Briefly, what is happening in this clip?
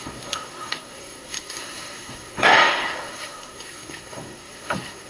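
Metal knocks while a new U-joint is worked into a Dana 44 axle shaft yoke held in a steel bench vise.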